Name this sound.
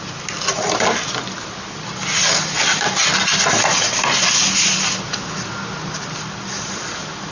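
bone folder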